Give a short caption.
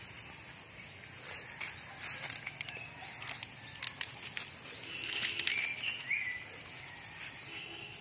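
Outdoor yard ambience: scattered short, falling bird chirps over faint crackles and rustles of dry leaves and twigs underfoot.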